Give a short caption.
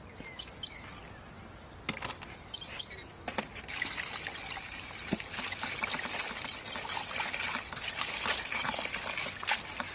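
Water running and splashing into a stainless steel bowl as fresh greens are washed by hand at an outdoor tap.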